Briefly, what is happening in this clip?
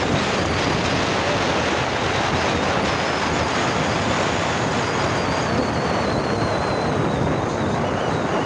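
Wind rushing over the microphone of a moving motorcycle, with the engine and tyre noise running underneath.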